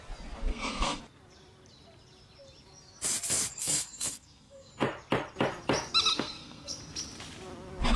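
Hand tools working on the metal fittings of an old gun stock: short scraping strokes, a quiet pause, then a run of sharp metallic clicks and taps, a few of them ringing briefly, and more scraping near the end.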